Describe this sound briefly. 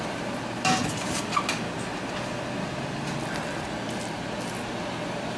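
A metal spoon clinking and scraping against a saucepan and an aluminium foil baking pan: a handful of scattered clinks.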